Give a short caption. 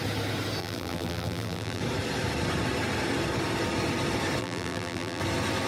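A lathe turns a truck flywheel while a belt-driven tool-post grinder grinds its friction face, making a steady machine drone with the hiss of the grinding wheel on steel.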